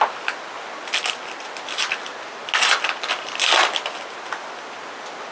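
Trading cards being handled at a table: faint, scattered rustles and flicks of card stock and wrapper as cards are sorted and laid down, with a louder crinkle about three and a half seconds in.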